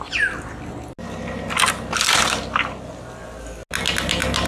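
Brittle objects cracking and crunching under a car tyre: a few loud crunches, then a quick run of crackles, about ten a second, in the last second or so.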